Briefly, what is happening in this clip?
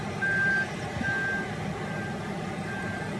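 CAT 972M wheel loader's diesel engine running steadily.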